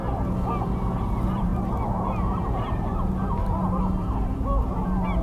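A dense chorus of many waterbirds calling over one another, short rising-and-falling calls overlapping without a break.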